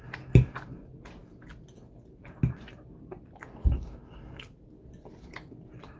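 Close-miked chewing of soft Bananas Foster French toast: irregular wet mouth clicks, with a few louder sharp knocks scattered through.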